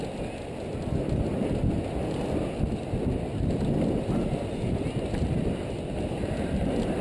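Wind buffeting a helmet-mounted camera's microphone, mixed with a BMX bike's tyres rolling fast over a packed dirt track: a loud, rough rumble with a couple of sharper knocks about one and a half and two and a half seconds in.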